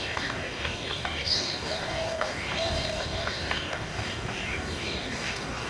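Several small birds chirping and calling over one another in short, quick notes, with two short low cooing notes from a dove in the middle.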